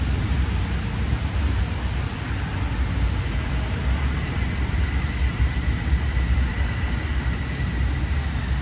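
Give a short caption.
Steady hiss of winter rain over a low, wavering rumble.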